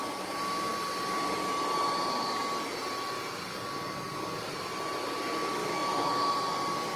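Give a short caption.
Kirby Classic III upright vacuum running on carpet: a steady high whine over a rushing of air, its level swaying as it is pushed back and forth.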